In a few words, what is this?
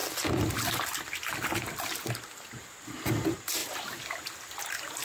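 water sloshing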